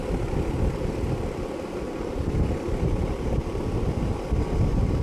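Outdoor air-conditioner condenser unit running just after start-up, its compressor and condenser fan motor making a low, uneven running noise. It is now starting and running on its newly replaced run capacitor.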